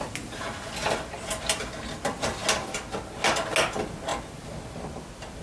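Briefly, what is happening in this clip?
Irregular clicks, taps and light scrapes of fingers working the perforated sheet-metal shield and circuit board of a Samsung DLP TV's chip assembly, trying to free a part held in by a clip.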